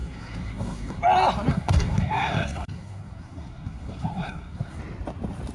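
Short shouted calls from players on the field, a few quick bursts of voice, with one sharp loud thump about two seconds in and a quieter stretch after the third second.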